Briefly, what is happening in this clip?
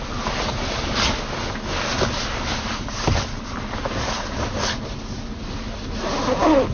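Rustling of winter riding gear being pulled on, with scattered clicks.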